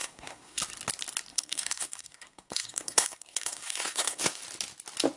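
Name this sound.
plastic wrap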